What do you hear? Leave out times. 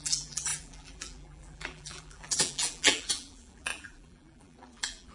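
Close-up eating sounds of a seafood boil: snow crab shells cracking and snapping as they are bitten and pulled apart, with chewing and sucking, in irregular clusters of sharp clicks. A faint low hum lies underneath.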